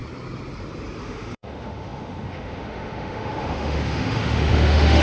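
A car engine running with road noise, swelling louder over the last two seconds, with a sharp knock near the end.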